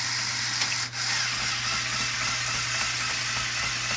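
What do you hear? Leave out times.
Lego Technic tank running on its single XL Power Functions motor: a steady whirring of the motor and plastic gears, with the rattle of the plastic tracks.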